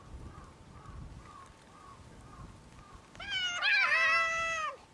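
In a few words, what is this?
cat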